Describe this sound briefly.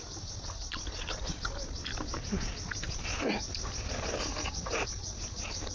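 Steady high chirring of insects, with a person's chewing and lip-smacks over pork intestines eaten by hand showing as short sharp clicks here and there.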